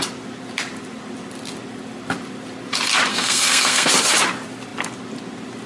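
Vinyl wrap film and its paper backing rustling and crinkling as the backing is peeled away and the film is squeegeed down onto a refrigerator door. A few light clicks come first, then about three seconds in a louder rustle that lasts about a second and a half.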